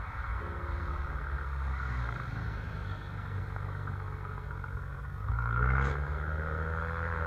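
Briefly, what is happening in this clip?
Maserati Ghibli S's twin-turbo V6 heard from inside the cabin, running gently at low speed.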